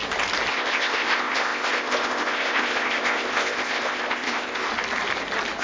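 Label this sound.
audience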